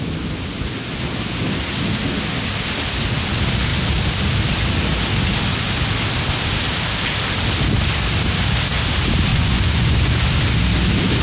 A very short recording of a thunderstorm in Goa, India. Unfortunately not long enough but may come in handy for someone looking for a short thunderstorm sound with rain and rumble.
ambience, ambient, cyclone, field-recording, Goa, India, lightning, nature, rain, raining, rainstorm, rumble, storm, thunder, thunder-storm, thunderstorm, typhoon, weather, wind